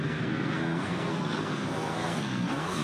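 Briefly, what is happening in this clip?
Off-road motorcycle engine running on the track, its pitch rising and falling with the throttle.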